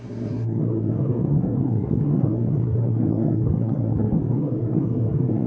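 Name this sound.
aircraft engine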